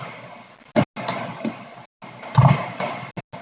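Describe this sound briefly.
Computer mouse and keyboard clicks: about seven short, scattered clicks on a quiet background.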